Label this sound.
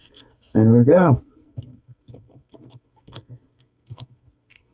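paper punch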